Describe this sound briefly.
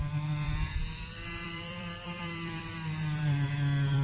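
Dremel rotary tool with a polishing attachment running at high speed, a steady whine whose pitch drifts up and down as it works.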